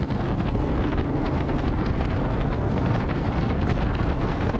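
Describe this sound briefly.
Steady wind rush over the microphone while a Royal Enfield Meteor 350 motorcycle cruises at road speed, with the single-cylinder engine and tyre noise running underneath.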